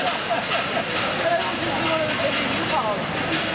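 Several voices talking at once in a large, echoing hall, over the steady running of a tractor-trailer's diesel engine as the truck creeps in through the loading door.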